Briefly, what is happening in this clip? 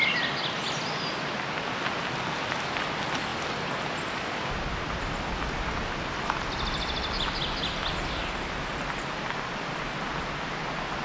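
Steady rush of a river, with birds calling over it.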